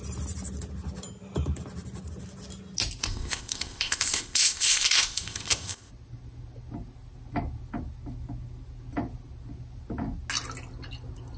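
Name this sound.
spoon in glass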